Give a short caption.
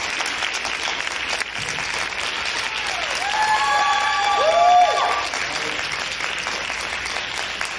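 Audience applauding.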